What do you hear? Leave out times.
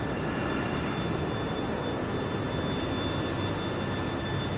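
Boeing 737-800's CFM56-7B jet engines rumbling steadily through touchdown and rollout, with a faint high whine over the low roar, slowly fading.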